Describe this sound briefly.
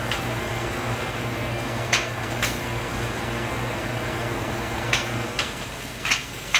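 Commercial kitchen line at work: food frying on a flat-top griddle and in pans, with a steady machine hum and metal utensils clinking against pans now and then.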